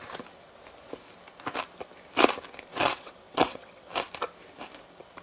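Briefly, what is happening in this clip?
A person biting into and chewing crispy roast pork belly, its crackling skin breaking in sharp crunches.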